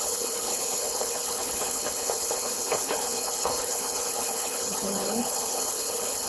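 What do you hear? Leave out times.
Electric stand mixer running steadily, its dough hook turning through wet yeast bread batter as flour is worked in; an even motor hum and whine with no change in speed.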